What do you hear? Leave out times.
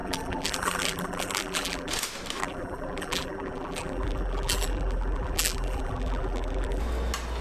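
A metal spatula scrapes and clacks against a steel flat-top griddle as a rolled egg omelette is turned and shifted, giving a string of sharp clicks and scrapes.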